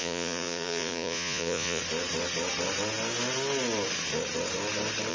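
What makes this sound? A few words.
brush cutter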